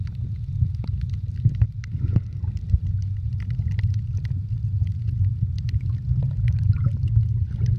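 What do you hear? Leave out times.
Muffled underwater sound picked up by a submerged camera: a steady low rumble of moving water.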